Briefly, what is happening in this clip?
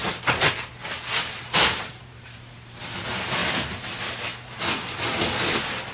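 Rustling and knocking of things being handled and moved about, with irregular crinkles and thumps, as clothes in plastic bags are fetched.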